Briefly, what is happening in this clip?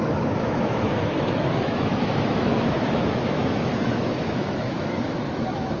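Ocean surf breaking on a beach.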